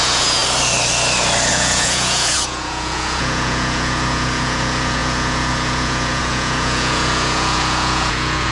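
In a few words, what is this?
power tool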